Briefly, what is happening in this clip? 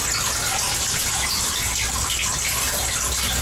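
Water trickling and dripping steadily, with small scattered drips over a low steady hum.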